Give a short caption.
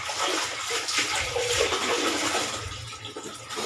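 Water splashing and dripping as a wet white garment is lifted from a plastic basin of soapy water and wrung out by hand.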